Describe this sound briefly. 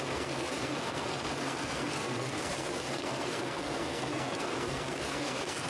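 Heavy rain pouring steadily on a car's windscreen and roof, heard from inside the car as a dense, even hiss.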